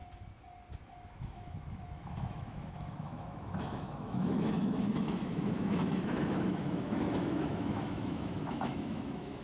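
KuMoHa 105 electric railcar passing close by, loudest from about four seconds in and fading after. A level-crossing warning bell rings at about two strikes a second, covered by the train as it passes and heard again near the end.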